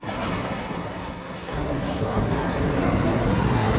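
Surf washing up a sandy beach, with wind buffeting the microphone. The noise swells about one and a half seconds in.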